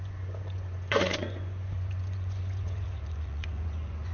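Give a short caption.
Water pouring and trickling as cleaned small fish are washed and handled by hand.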